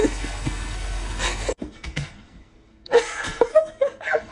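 A steady background hiss and low hum with a couple of soft knocks, cut off abruptly. Then, after a quieter second, people laughing and talking.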